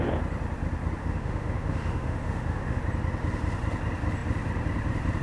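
Motorcycle engine running steadily at low revs, a low rumble, as the bike creeps along.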